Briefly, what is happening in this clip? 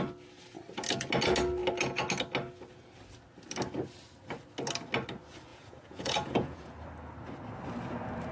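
Ratcheting wrench clicking in short irregular runs while loosening a suspension bolt.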